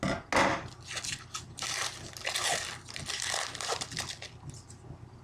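Foil trading-card pack being cut open with scissors and torn apart, its wrapper crinkling and crackling, with one sharp loud crack about half a second in.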